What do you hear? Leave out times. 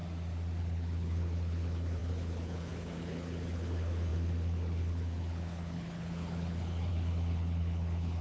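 Propeller aircraft's engines and propellers droning steadily, heard from inside the passenger cabin in flight.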